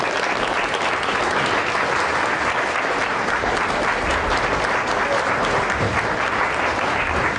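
Audience and cast applauding: dense, steady clapping.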